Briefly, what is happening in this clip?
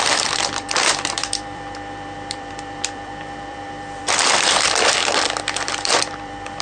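Plastic wrapper of a Maruchan Okinawa soba five-serving instant noodle multipack crinkling as it is handled and turned over.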